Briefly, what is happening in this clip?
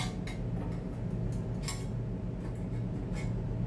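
Metal parts and hand tools clinking during transmission assembly: scattered sharp clicks.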